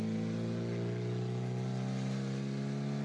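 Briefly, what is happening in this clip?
Rover Mini MPi's 1.3-litre A-series four-cylinder running with no exhaust fitted. It is first heard from the roadside, growing louder as it draws nearer with the revs rising and falling.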